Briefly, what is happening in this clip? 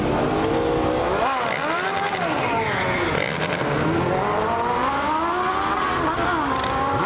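Sport motorcycle engine revved hard again and again for a burnout.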